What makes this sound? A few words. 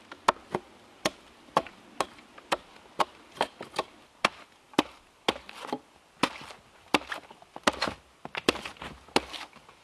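wood chopping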